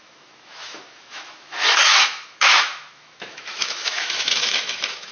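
Steel trowels scraping thin-set mortar: a few short scrapes, the loudest about two seconds in, then a couple of seconds of fine, rapid scraping and clicking as the mortar is worked into the corner.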